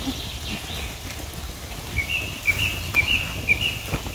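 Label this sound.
bird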